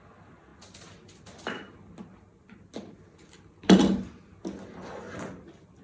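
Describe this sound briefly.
Handling on a cutting table.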